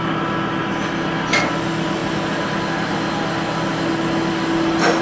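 Linde K10 tri-lateral order picker's electric hydraulic pump running with a steady hum as the tri-lateral head rotates the forks sideways. A sharp click about a second in and another near the end.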